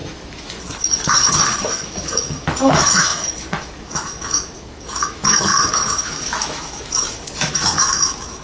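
Blue Weimaraner whining in several short high-pitched spells, with a few knocks from toys and the box.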